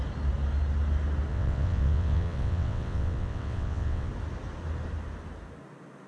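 Steady low rumble of outdoor background noise with no ball strikes, cutting off abruptly near the end.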